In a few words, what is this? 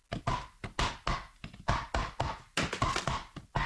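duct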